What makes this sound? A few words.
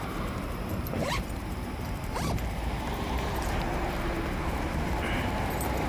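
zipper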